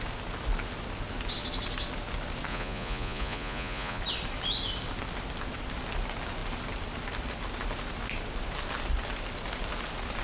Sintra, trail towards Castelo dos Mouros - rain in the forest
heavy rain in the forest + birds. construction works sounds in the distance
Sintra, Portugal, September 2013